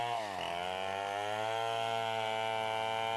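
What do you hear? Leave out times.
Two-stroke Shinsaw chainsaw ripping a large acacia log lengthwise, running at high revs under load.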